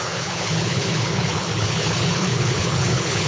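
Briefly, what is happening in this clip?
Steady hiss of heavy, wind-driven rain.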